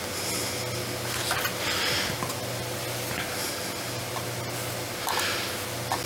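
Steady low hum from workbench equipment, with a few light clicks and short soft hisses while flux gel is applied to a circuit-board chip.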